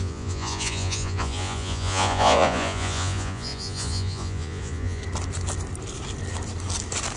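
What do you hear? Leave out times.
Dry cat kibble clicking and crackling as it is handled in a bowl and scattered onto dirt.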